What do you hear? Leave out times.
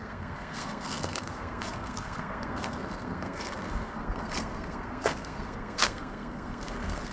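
Footsteps of a person walking on a dirt trail strewn with dry leaves: irregular short scuffs and crunches over a low steady rumble.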